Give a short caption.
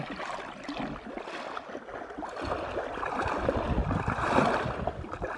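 Small lake waves lapping and splashing against shore rock, with irregular slaps.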